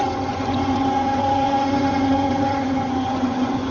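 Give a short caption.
Electric drive of a tyre-retreading builder machine running with a steady whine as it turns a truck tyre casing under its pressing rollers.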